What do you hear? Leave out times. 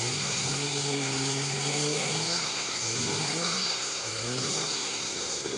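Husqvarna 236 two-stroke chainsaw cutting through branches, the engine's pitch dipping and climbing back over and over.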